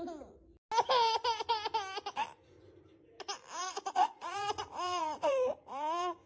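A baby laughing in high-pitched bursts of rapid giggles, with short pauses between the runs.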